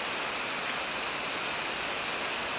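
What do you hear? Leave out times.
Steady rain falling on dense tropical foliage, an even hiss with no break.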